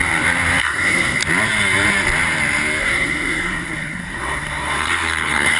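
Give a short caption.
Honda motocross bike's engine, heard from the rider's helmet, revving hard up and down through the gears.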